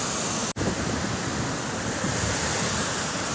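Heavy floodwater released from a dam, pouring and churning below the spillway with a steady rushing noise that cuts out for an instant about half a second in.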